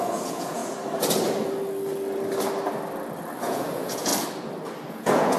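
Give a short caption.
BMX bike riding over skate ramps, its tyres rolling with several knocks and clatters from landings and the frame.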